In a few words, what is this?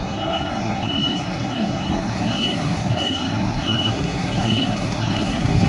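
road roller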